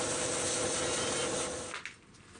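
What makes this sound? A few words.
power tool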